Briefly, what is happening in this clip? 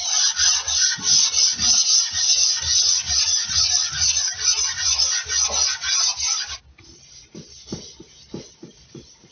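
Sandpaper rubbed by hand over a flat wooden panel in quick, even back-and-forth strokes. There are two long spells with a short break between them.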